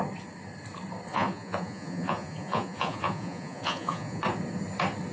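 Wooden spoon stirring chopped zucchini in a steel pot, knocking against the pot's side in a string of sharp clicks, about two a second.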